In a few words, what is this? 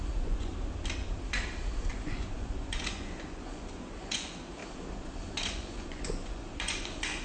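bicycle derailleur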